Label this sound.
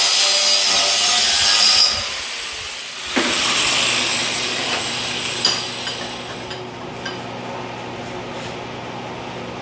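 angle grinder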